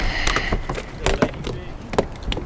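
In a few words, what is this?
fish handling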